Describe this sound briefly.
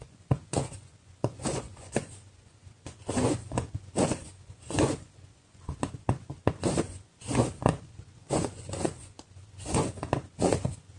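Embroidery floss being drawn through cross-stitch Aida cloth as stitches are worked.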